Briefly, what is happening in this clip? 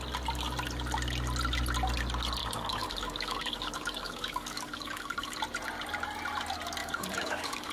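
Water trickling and splashing in a small turtle tank, with scattered small knocks and splashes as a hand reaches into the water to catch a turtle; a steady low hum runs underneath.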